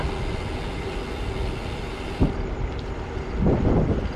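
Wind rushing over the microphone and tyre noise of a bicycle rolling along a paved path, as a steady low rumble with gusts swelling near the end. A single sharp knock about two and a half seconds in.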